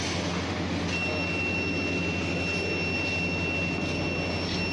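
Refrigerated benchtop microcentrifuge running with a steady machine hum. About a second in, a steady high-pitched tone joins it, with a brief break near the end.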